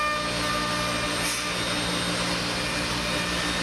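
5-axis CNC router spindle running with a steady whine while its end mill cuts into a wooden block, over a constant hiss of cutting.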